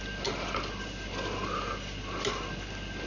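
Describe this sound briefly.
A few faint clicks and ticks from hands fitting a coolant hose and its clamp to a motorcycle water pump.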